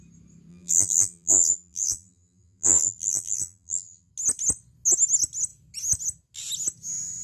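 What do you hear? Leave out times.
Male blue-crowned hanging parrot (serindit) calling.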